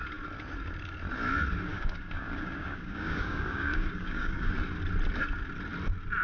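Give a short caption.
Dirt bike engine being ridden hard, its pitch climbing and falling through the revs and gear changes.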